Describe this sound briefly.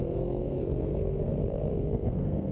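Motorcycle engine running under way.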